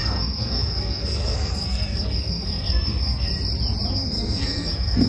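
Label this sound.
insect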